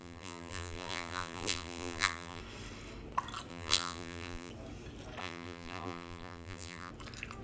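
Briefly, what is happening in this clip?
Close-miked biting and chewing of sauced chicken wings.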